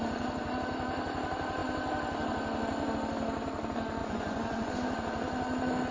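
Small off-road vehicle engine idling steadily, with an even low pulse and no revving.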